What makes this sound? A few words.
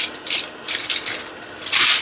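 plastic bag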